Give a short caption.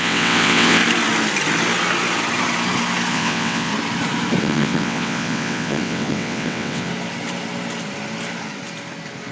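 Kubota B6200 compact tractor's three-cylinder diesel engine running as the tractor drives away along a muddy track, its engine speed rising and falling a little.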